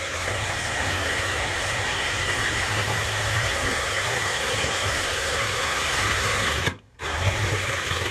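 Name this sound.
cordless drill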